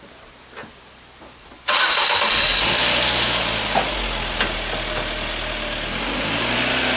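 A first-generation Ford Focus's engine being started: a few faint clicks, then about two seconds in the starter cranks briefly, the engine catches and settles into a steady idle.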